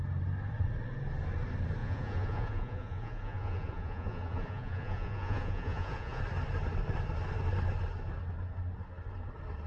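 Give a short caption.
Motorcycle engine and wind noise heard on a helmet-mounted camera while riding.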